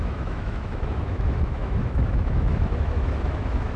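Low, steady outdoor rumble of city street background noise, with no distinct events.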